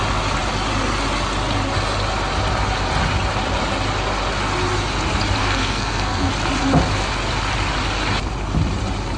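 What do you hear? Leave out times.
Masala gravy with chicken seekh kebab pieces sizzling in a pan on a gas burner while being stirred with a silicone spoon.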